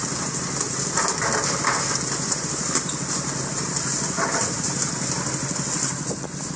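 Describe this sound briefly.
Fishing boat's engine running steadily under a constant hiss of water spray and sea wash along the hull.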